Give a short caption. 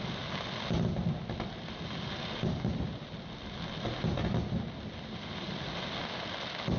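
Fireworks display.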